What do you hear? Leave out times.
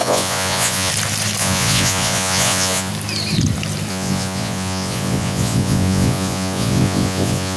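Onions and green chillies sizzling and crackling in hot oil in an aluminium kadai.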